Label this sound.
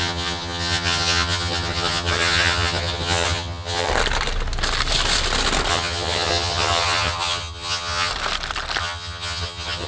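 aluminium foil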